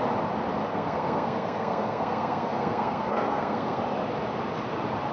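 Stockholm metro train running through the station: a steady rumbling rail noise that fades a little towards the end, with one brief click about three seconds in.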